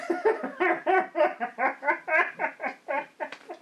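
A woman laughing hard, a long run of quick, even laugh pulses that breaks off at the end.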